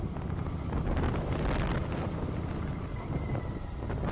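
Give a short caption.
Heavy wind buffeting on the microphone of a camera mounted on a moving motorcycle, with the engine's low rumble underneath.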